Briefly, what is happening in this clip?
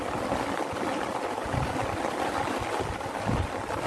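Rain falling steadily, an even hiss of drops with no let-up, and a couple of soft low thuds.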